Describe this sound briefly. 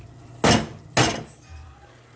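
A plastic cutting board knocked against the rim of a steel pot to tip diced onion and bell pepper off into the sauce: a quick run of sharp taps.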